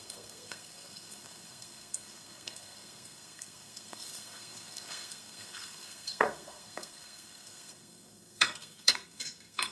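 Gram-flour-battered green chillies (mirchi bhajji) deep-frying in hot oil in a steel kadai, a steady sizzle with one knock about six seconds in. The sizzle stops about two-thirds of the way through, and a wire frying strainer clinks sharply four or five times.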